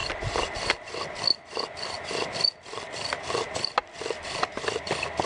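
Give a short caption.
Bow drill friction fire: a willow spindle spun by a nylon-corded bow grinds into a willow hearth board, a rasping wood-on-wood rub in a fast, steady rhythm of back-and-forth strokes.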